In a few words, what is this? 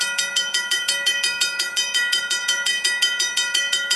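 train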